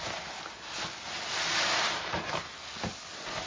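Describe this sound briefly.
A sponge soaked in floor-cleaner solution being squeezed and released by hand, giving wet, crackling squishes of suds.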